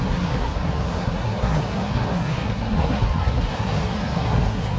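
Wind buffeting the microphone, a steady low rumble, over the wash of surf on a beach.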